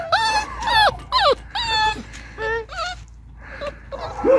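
Beagle puppies play-fighting, giving a rapid run of short, high-pitched whines and yips that drop in pitch, then a single lower, louder bark near the end.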